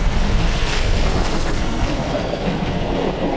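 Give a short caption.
Steam-hauled passenger train, led by Bulleid Battle of Britain class Pacific 34067 Tangmere, passing at speed close to the platform.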